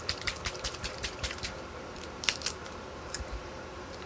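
A plastic paint pot of Citadel Contrast Black Templar being handled: a quick run of light clicks over the first second and a half, then a few separate clicks.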